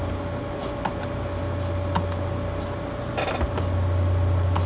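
A few faint, sharp computer mouse clicks, spaced a second or more apart, over a steady low electrical hum.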